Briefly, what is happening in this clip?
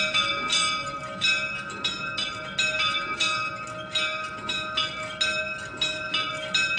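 Two swinging church bells, tuned to D-flat and E-flat, ringing together by hand in a full peal.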